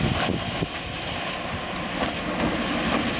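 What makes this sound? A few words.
train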